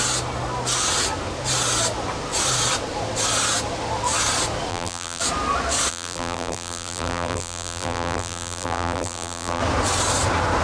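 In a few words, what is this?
spray can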